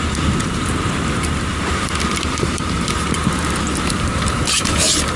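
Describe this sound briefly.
Boots trudging through deep, powdery snow: soft, irregular crunches and crackles with each step.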